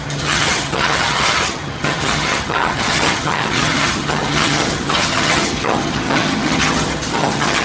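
Paper rustling and sliding in a series of short pulls as a long coloured paper streamer is drawn out through a slit in a sheet of paper.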